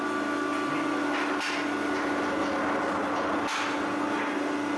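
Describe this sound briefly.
MgO board production line machinery running: a steady hum with irregular knocks and clanks, some ten over the stretch, as boards and machine parts strike one another.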